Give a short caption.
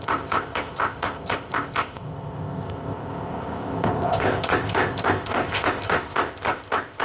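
A hammer tapping rapidly on the stuck water pump housing of a 2013 Honda 150 outboard's lower unit, working it loose from the shaft.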